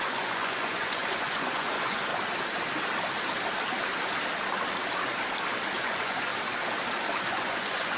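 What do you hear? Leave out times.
Mountain river rushing steadily over rocks. Short high bird chirps sound over it.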